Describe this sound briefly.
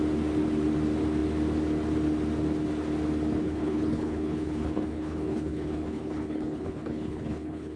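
Boat motor running.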